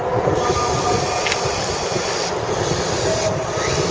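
Distant steady whine of a model boat's small electric motors running at speed, under gusty wind buffeting the microphone.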